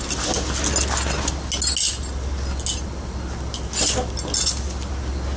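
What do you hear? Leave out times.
Bangles on the wrists jingling and clinking in short bursts, several times, as the hands hand-stitch and handle a fabric-covered cardboard panel.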